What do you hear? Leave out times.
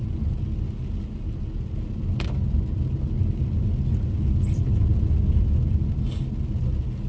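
Car driving on a wet road, heard from inside the cabin: a steady low rumble of engine and tyres.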